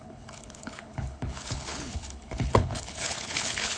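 Plastic shrink-wrap being torn and peeled off a trading-card booster display box, crinkling irregularly from about a second in.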